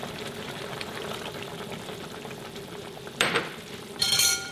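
Vegetable broth bubbling steadily in a stainless wok. About three and a half seconds in there is a sharp knock, then near the end a brief ringing clink of utensils against a glass bowl.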